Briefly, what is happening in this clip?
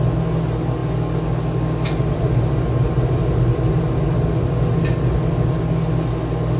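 Steady mechanical hum of a running motor or fan, holding several steady tones.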